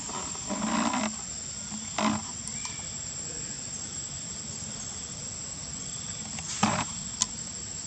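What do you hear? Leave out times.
Insects droning outdoors: a steady high-pitched whine.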